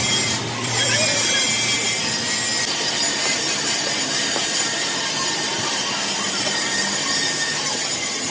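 Steady workshop machine noise: an even hiss with a faint high whine on top, dropping away just before the end.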